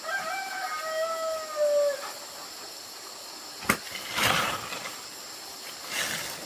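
A rooster crows once, a call of about two seconds. A few seconds later there is a sharp tap, then two brief rustles of a plastic tarp being lifted by hand.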